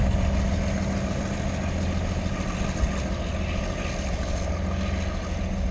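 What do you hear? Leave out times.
Diesel-electric locomotive CP 1907 passing at walking pace, its engine running with a deep, steady drone and a thin high whine that sinks slightly in pitch.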